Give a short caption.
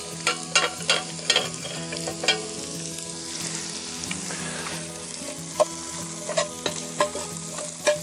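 Diced onions sautéing in hot grease in a cast-iron Dutch oven.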